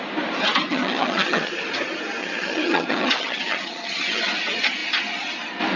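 Automatic shrink packing machine running: a steady mechanical clatter broken by repeated sharp clicks from its moving parts.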